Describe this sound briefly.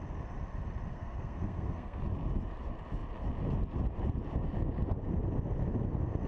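Wind noise buffeting a GoPro Hero 3's microphone, mixed with tyre hum from a road bicycle rolling on tarmac at speed.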